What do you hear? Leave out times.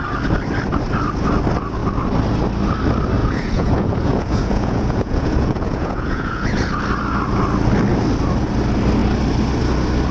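A 13 hp kart's engine running steadily under power, heard through a microphone inside the driver's helmet, with the tyres squealing in the corners in four or so separate stretches.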